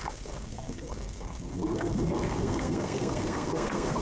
Neuville-sur-Seine, France - Bubbles
When ther's no flow, the Seine river is very muddy. It's sludgy ! It's slimy ! While I'm walking into this mud, enormous bubble emanate in a curious ascent. It smells very bad, it's probably methane and hydrogen sulfide.
1 August